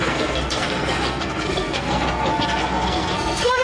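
Fast, steady mechanical clicking and clattering like a ratchet, from the machinery carrying a wrapped present along a conveyor chute. A boy's voice comes in near the end.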